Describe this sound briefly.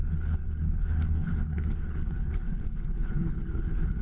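Motorcycle engine running steadily while riding, over a constant low rush of wind and road noise.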